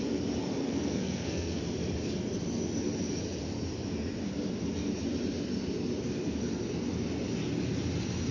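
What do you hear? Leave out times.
Freight train hauled by an electric locomotive passing close at speed.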